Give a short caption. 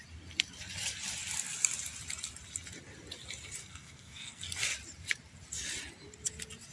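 Bamboo leaves and twigs rustling, with scattered small clicks and snaps.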